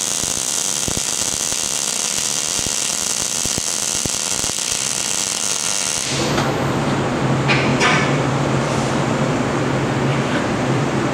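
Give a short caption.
MIG welding arc laying a bead on a sheet-steel stove body.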